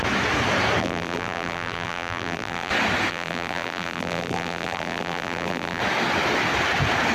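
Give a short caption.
Small sea waves breaking and washing up the shore in a steady surf hiss.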